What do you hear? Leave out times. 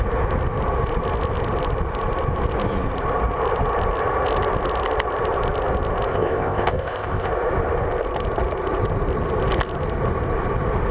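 Wind and road noise of a road bike being ridden, heard through a bike-mounted GoPro Hero 3 in its housing: a steady loud rush with many small clicks and knocks from the road surface.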